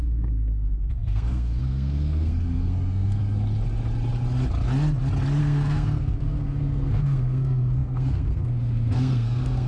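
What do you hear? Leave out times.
Modified Dacia 1310's four-cylinder petrol engine heard from inside the cabin while driving, its pitch dropping and climbing as it is shifted through the gears and accelerated again.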